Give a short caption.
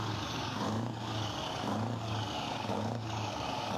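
Scania V8 truck engine running loud through its four chrome side-exit exhaust pipes, held at a steady speed.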